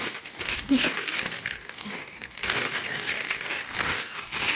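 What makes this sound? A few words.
wrapping paper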